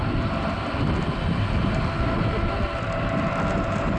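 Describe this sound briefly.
Mountain bike riding over rough ground.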